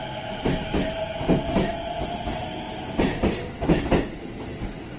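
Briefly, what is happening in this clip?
JR East E233-series electric train pulling out of a station.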